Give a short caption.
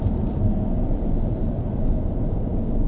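A car driving along, heard as a loud, steady low rumble of engine and road noise.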